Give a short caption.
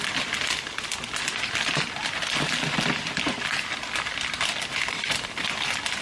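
Thin plastic gallon storage bag crinkling and rustling in irregular bursts as a paper-towel-wrapped loaf is pushed into it.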